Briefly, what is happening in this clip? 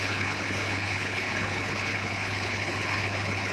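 Small electric pressure booster pump running steadily.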